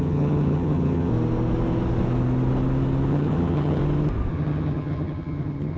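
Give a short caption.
Suzuki Hayabusa's inline-four engine running at speed on the road, heard from the rider's seat under wind rush.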